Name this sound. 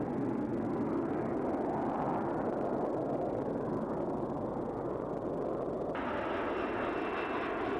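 jet airliner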